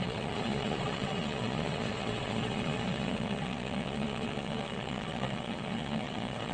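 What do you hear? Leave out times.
Mahindra 585 DI tractor's diesel engine running steadily under load while driving a rotavator through flooded paddy mud.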